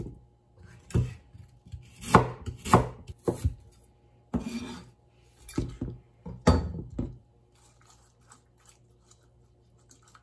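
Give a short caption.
A kitchen knife scraping sliced lotus root across a cutting board and the slices dropping into a stainless steel bowl of water.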